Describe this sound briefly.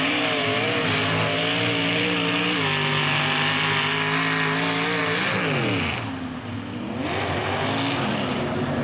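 Mud truck engine running at high revs as the truck ploughs through a mud hole, with a steady hiss of spinning tyres throwing mud and water.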